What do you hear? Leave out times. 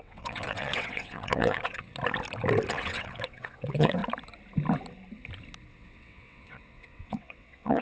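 Sea water rushing and bubbling around a camera as snorkelers swim and dive, heard muffled underwater.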